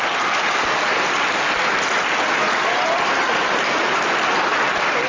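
Crowd of spectators applauding steadily at the end of a point in a badminton game.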